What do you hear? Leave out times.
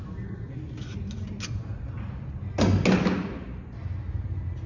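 Hands handling parts on an old engine: scattered small clicks and taps.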